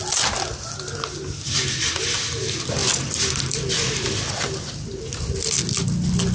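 Scattered crackles and tearing rustles of coconut husk and stalks as a monkey picks at opened coconuts, sharpest about half a second in. A bird calls softly over and over in the background.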